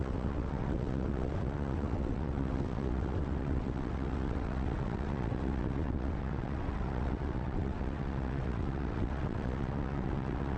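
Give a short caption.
Steady low rumble of a moving vehicle with wind noise, even and unbroken throughout.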